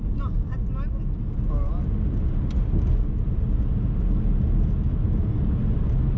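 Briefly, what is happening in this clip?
Steady low rumble of a car driving on an open road, heard from inside the cabin.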